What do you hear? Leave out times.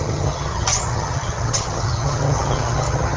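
About five sharp clicks at irregular intervals over a steady low rumble.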